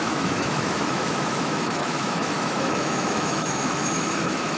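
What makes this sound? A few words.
street ambience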